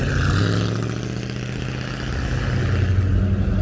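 Classic American cars' engines running at low speed as the cars roll past one after another, a low steady rumble that eases off about halfway through and builds again as the next car, a first-generation Ford Mustang, comes near.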